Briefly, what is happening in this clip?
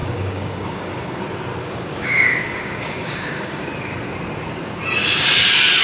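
Plastic Skew twisty puzzle being turned by hand.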